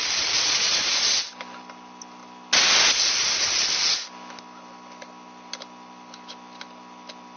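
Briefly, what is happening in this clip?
Dry ice blasting gun spraying onto an aluminium intake air control valve to blast off EGR carbon deposits.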